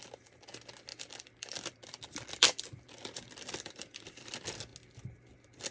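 Clear plastic packaging bag crinkling as it is handled and pulled open, in quick irregular crackles, the sharpest about two seconds in.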